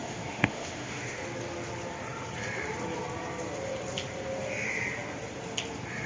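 Light rain falling, with water dripping and scattered drops ticking on a hard surface; one sharp click about half a second in.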